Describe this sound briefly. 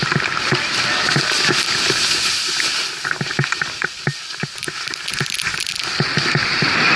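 Skis swishing through deep powder snow.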